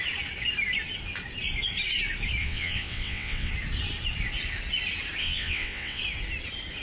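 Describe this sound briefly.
Dawn chorus: many birds chirping and twittering at once in a dense, continuous mass of short high notes, over a low rumble.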